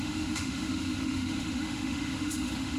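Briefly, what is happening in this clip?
Steady low rumble of kitchen machinery running.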